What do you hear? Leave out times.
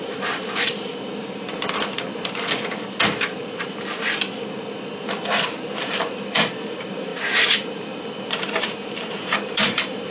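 3.5-inch floppy disks pushed one after another into PC floppy drives, each seating with a sharp mechanical click as the drive's loading mechanism latches.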